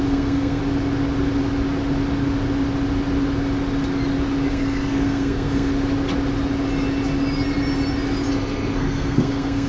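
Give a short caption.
Diesel railcar running, heard from the front of the train: a steady engine hum with even rumbling running noise as it rolls into a station.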